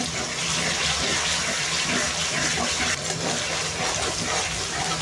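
Onion, garlic and ginger-garlic paste sizzling in hot oil in a kadhai, a steady hiss.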